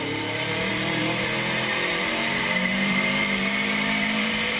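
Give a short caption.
2002 Subaru Impreza WRX's turbocharged flat-four making a dyno pull through a catless turboback exhaust.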